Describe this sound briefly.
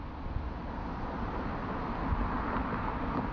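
Road traffic.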